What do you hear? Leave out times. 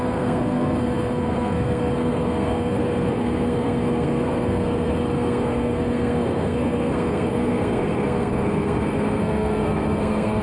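Zephyr FPV flying wing in flight, recorded on board: its electric motor and propeller hum steadily under heavy wind rush on the microphone.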